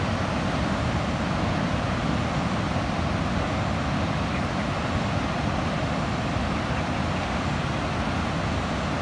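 Steady rushing noise of surf breaking on the reef, with wind on the microphone.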